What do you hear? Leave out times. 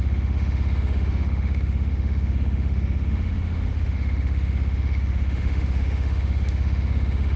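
The all-diesel Crack Pro mastic melter's engine running steadily, with a faint high whine above the drone.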